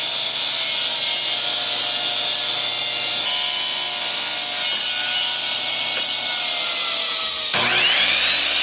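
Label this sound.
power saw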